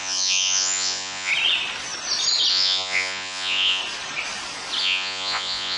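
Songbirds singing from the shoreline woods: short, high, downward-stepping phrases repeated about once a second, over a steady background hiss.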